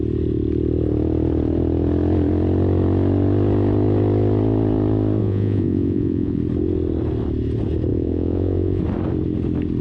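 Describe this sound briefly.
Dirt bike engine running under way, its pitch rising and falling again and again with the throttle, over frequent knocks and rattles from the bike on a rocky trail.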